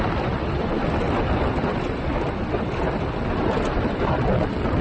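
ApolloFox ultralight taxiing at low power after landing: steady noise of the engine and propeller wash buffeting the strut-mounted microphone, with no distinct engine note standing out.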